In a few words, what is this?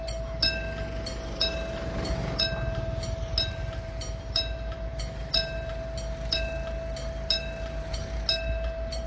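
crossing bell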